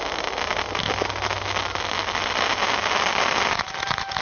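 Aerial fireworks display: a dense crackling fills the air, with sharp bangs about a second in and several more in quick succession near the end.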